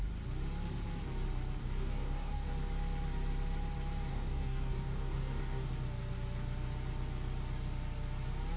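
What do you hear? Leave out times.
Ferrari 308 QV's transverse mid-mounted 3.0-litre four-valve V8 running as the car pulls away and drives. Its pitch rises and falls several times as it accelerates and lifts off.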